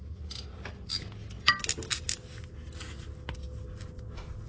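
Hand socket ratchet with a 10 mm socket loosening a small bolt, its pawl clicking at an uneven pace, with a sharper metallic clink just under two seconds in.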